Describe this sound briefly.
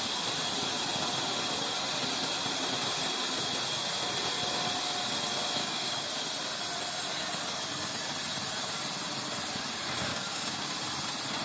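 Large vertical band saw running steadily while an old reclaimed wooden beam is fed through the blade: a continuous, loud machine noise with a steady high-pitched hiss.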